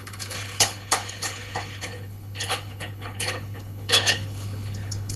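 Scattered light clicks and metallic clinks as a bolt, washer and plastic wing knob are unscrewed and taken off a lawn mower's handle frame, with a louder clatter about four seconds in.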